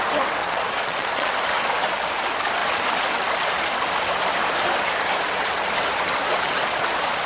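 Running water rushing steadily, dying away near the end.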